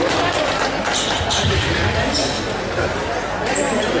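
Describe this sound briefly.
Foil fencers' feet stamping and tapping on the piste, with heavier thumps now and then.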